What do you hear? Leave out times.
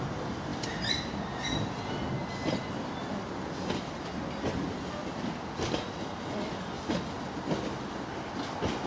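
Bogie hopper wagons of an aggregate train rolling past, their wheels clicking steadily over the rail joints.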